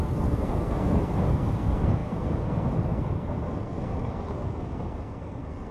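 Wind blowing on the microphone and water rushing along the hull of a small sailboat under sail, with no engine heard. It fades away toward the end.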